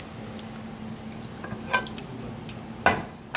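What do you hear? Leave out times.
Potatoes deep-frying in a pot of hot oil, a steady fine sizzle with scattered crackles over a low hum.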